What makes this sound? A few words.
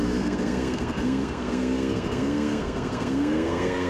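dirt bike engine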